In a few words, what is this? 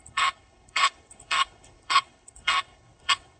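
metal detector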